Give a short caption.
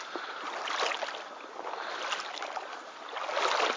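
Wading steps through shallow marsh water and tall reeds and grass.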